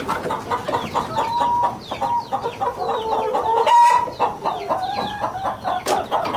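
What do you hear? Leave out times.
Chickens clucking and calling throughout.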